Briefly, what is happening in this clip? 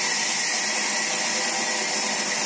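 Sawmill saw running steadily, a continuous machine noise with a faint high steady whine.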